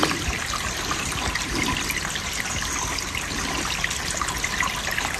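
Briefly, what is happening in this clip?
Small, shallow forest brook trickling over stones: a faint, steady babble of water.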